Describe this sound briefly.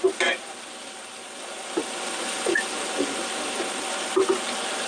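A spoon stirring and scraping in a pot of cheese sauce, with a few sharp knocks against the pot, over a faint steady sizzle of frying.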